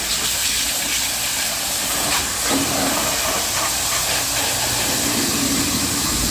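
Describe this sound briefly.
High-pressure washer jet hissing steadily as it blasts mud off a car's tyre, plastic hubcap and wheel arch.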